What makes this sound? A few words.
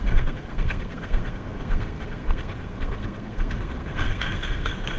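footsteps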